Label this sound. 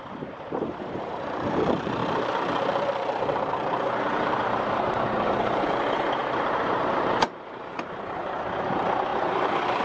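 truck engine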